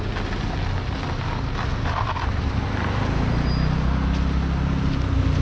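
Roadside traffic ambience: a steady low rumble, with a vehicle engine hum growing stronger from about halfway through.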